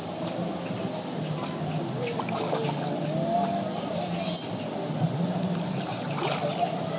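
Water lapping and sloshing around swimmers at the surface, with a few sharper splashes about two and a half, four and a half and six and a half seconds in.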